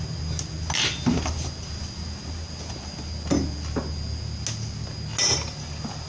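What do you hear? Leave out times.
Metal scooter transmission parts and hand tools clinking and knocking irregularly as a Honda Vario 125's CVT variator is put back together by hand, over a steady low hum.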